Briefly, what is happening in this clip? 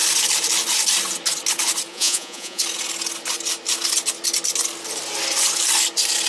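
Steel plastering trowel scraping and smoothing wet cement-and-gravel mortar, a gritty rasping in quick, irregular strokes.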